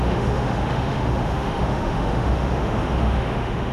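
Steady low background rumble with a faint hiss and no clear beep, cut off suddenly at the end.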